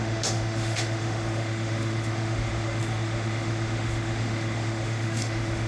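Steady low machine hum, with a few faint light clicks of jewelry pieces being handled on a table, twice near the start and once near the end.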